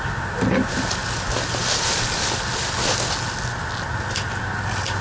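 Hand pruning shears snipping the stalks off freshly dug ginger rhizomes: one loud cut about half a second in, leaves rustling as the stems are handled, then two sharp snips near the end.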